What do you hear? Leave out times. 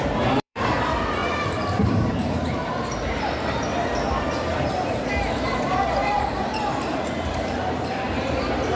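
Basketball being dribbled on a hardwood gym floor in a large, echoing hall, over a steady babble of crowd voices and shouts.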